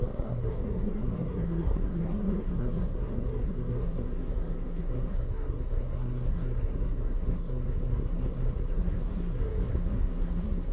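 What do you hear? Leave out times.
Mercedes-AMG A45's turbocharged four-cylinder engine under full-throttle acceleration at high speed, heard from inside the car, its pitch climbing slowly along with road and wind noise.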